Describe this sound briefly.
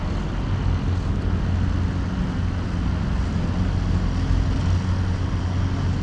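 Steady low rumble with a constant deep hum, like road traffic or a running vehicle.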